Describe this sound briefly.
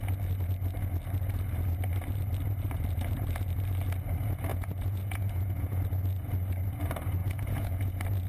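Bicycle rolling fast over a wooden boardwalk, picked up through the seat post by a GoPro Hero 2 in its housing: a loud, steady low rumble of vibration, with frequent small clicks and knocks as the tyres cross the planks.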